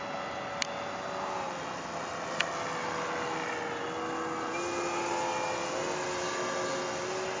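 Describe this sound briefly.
Electric RC P-47 warbird in flight: its brushless motor and propeller make a steady whine that shifts up and down in pitch several times.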